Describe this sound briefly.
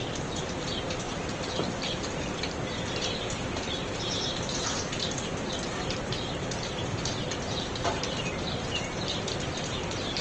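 Light rain pattering on a tin roof: a steady, fairly quiet patter of fine drips.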